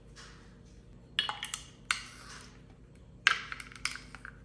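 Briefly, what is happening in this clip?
Ice cubes cracking and popping in a glass of freshly poured iced americano: a few sharp cracks at irregular moments, some in quick little clusters, as the ice settles.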